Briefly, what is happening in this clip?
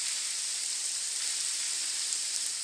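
Artificial indoor rain from the Rain Room installation pouring down steadily: a dense, even hiss of falling water.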